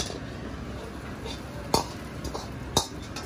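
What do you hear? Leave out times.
Metal ladle scraping and clinking against a wok as fried rice is pushed out onto a plate.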